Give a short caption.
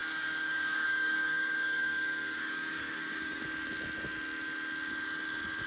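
Electric-powered scale RC helicopter hovering.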